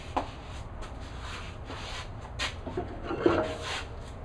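Low steady room hum with a few faint clicks and a light knock of handling, a little over three seconds in.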